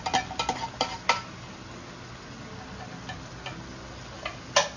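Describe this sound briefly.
A pan of food sizzling steadily on the stove.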